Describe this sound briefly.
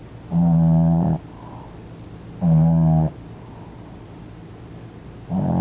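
Boston terrier puppy snoring in her sleep.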